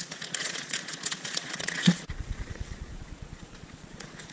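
Clear plastic zipper bag crinkling as a large fish head is pulled out of it, with a single dull thump about two seconds in as the head is set down on the plastic cutting board, then faint handling sounds.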